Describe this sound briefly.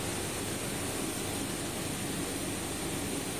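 Rice crispy ball production line machinery running: a loud, steady noise with a thin high whine on top.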